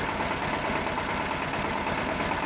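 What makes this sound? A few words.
diesel engine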